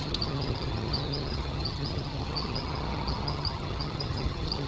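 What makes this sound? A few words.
insect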